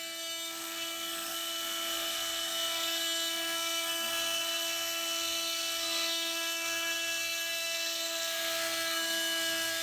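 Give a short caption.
Cheap rotary tool running at a steady high-pitched whine while its bit cuts into a wooden block as the spindle of a home-built CNC mill.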